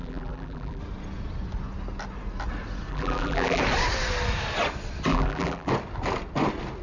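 Traxxas X-Maxx RC monster truck driving off, its motor and tyres rising over a couple of seconds, then a run of about six sharp knocks and clatters about two seconds apart at most: the truck landing badly after a jump.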